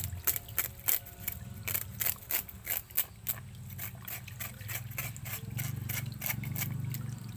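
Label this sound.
knife scraping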